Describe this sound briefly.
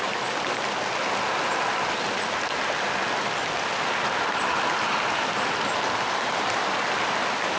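Steady rain falling, an even hiss with a few sharp ticks of drops landing close by.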